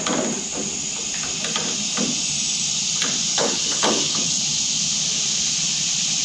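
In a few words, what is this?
hand tools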